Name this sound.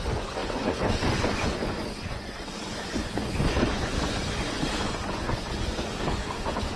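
bike ride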